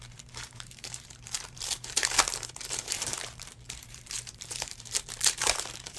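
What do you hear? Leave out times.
Foil trading-card pack wrappers crinkling in the hands in irregular bursts as packs are opened.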